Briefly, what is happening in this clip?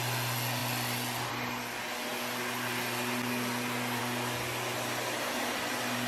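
A steady machine drone.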